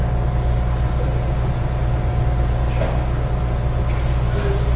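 Steady low hum of the hall's background machinery, with a faint thin tone above it. A single short knock comes about three seconds in, and a brief hiss near the end.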